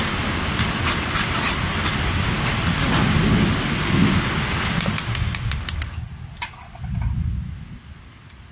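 Water sloshing as a hand swishes food around in a wire-mesh strainer dipped in a pot of steaming water, with scattered clicks. A quick run of clicks about five seconds in, after which it goes much quieter.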